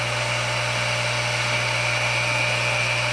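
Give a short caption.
Hot air rework station blowing steadily while reflowing the pins of a flux-coated FPC connector on a circuit board.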